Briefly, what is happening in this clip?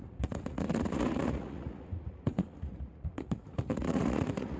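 Aerial fireworks display: a dense, continuous barrage of shell bursts and crackling bangs.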